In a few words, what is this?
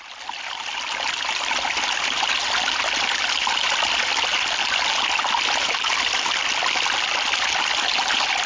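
stream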